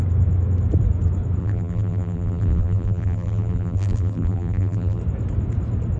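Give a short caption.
Steady low rumble of the Lobo Marinho ferry's engines, carried across the water as it approaches. Above it runs a faint, rapid, high-pitched pulsing.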